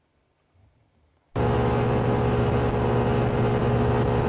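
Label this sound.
outboard motor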